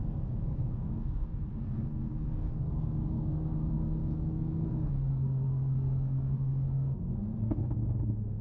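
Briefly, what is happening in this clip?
Toyota GR Supra's turbocharged 3.0-litre inline-six running through an HKS Hi-Power aftermarket exhaust. It cruises at steady revs.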